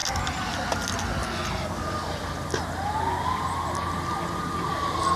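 Rescue squad siren on a slow wail: the pitch falls, swings back up about two and a half seconds in, and starts to fall again.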